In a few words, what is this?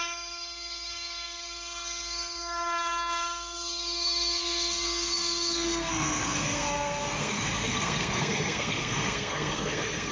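passing train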